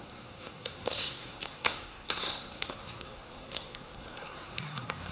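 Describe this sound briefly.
Scissors snipping through the plastic shrink-wrap of a hardcover book in a few scattered clicks.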